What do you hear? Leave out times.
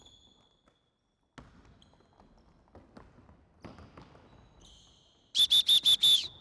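A basketball dribbled on a hardwood gym floor, with sneakers squeaking on the boards.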